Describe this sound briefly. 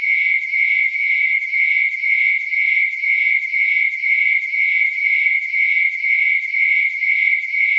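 Crickets chirping in a steady, even rhythm, a continuous high-pitched trill that never pauses.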